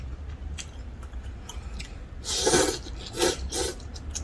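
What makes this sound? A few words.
noodle slurping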